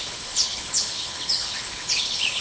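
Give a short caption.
Jungle ambience recording.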